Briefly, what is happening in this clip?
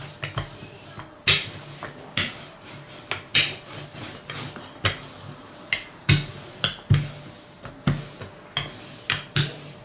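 Wooden rolling pin rolling out a sheet of dough on a plastic-covered table.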